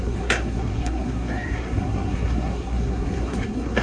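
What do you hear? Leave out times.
Steady low room hum with a few light clicks and taps.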